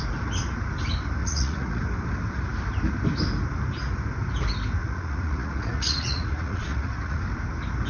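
Black-winged lovebirds (Agapornis taranta) giving a dozen or so short, high chirps at irregular intervals, over a steady low background rumble.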